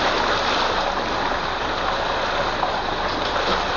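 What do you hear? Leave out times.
Steady rush of water gushing from a pipe into a concrete bathing tank.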